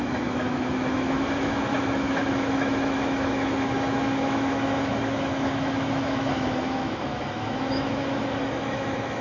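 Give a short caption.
Caterpillar D6 crawler bulldozer running and travelling over dirt: a steady diesel drone with the clatter of its steel tracks.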